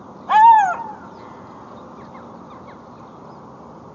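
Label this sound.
jackal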